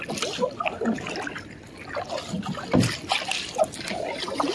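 A kayak being paddled: quiet water sounds and small scattered clicks, with one sharper knock about three seconds in.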